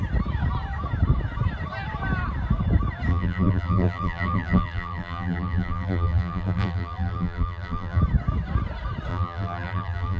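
Emergency vehicle sirens: one repeats a short note about three times a second while others glide down in pitch over it, above a steady low rumble.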